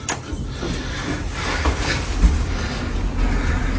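Hydraulic elevator's sliding cab door closing with a low rumble. A few clicks of the door-close button come at the very start, and there is a low thump about two and a half seconds in.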